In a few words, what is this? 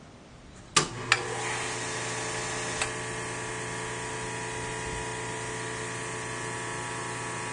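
misting system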